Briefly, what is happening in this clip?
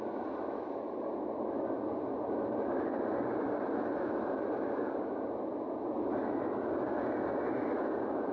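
Wind blowing over the sea from a cruise ship at sea.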